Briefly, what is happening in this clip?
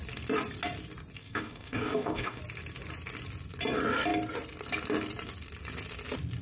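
Cashews, almonds and raisins frying in hot ghee in a pressure cooker, with a spoon scraping and stirring them across the pan's metal bottom.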